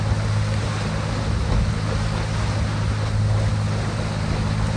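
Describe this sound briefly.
Skate 15 sailing skiff planing on a broad reach: water rushes along the hull and hisses in the wake, with wind buffeting the microphone. A steady low hum runs under it.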